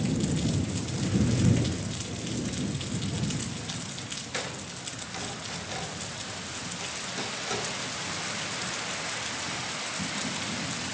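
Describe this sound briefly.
Steady rain falling.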